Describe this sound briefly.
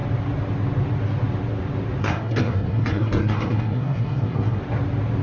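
A machine running with a loud, steady low hum.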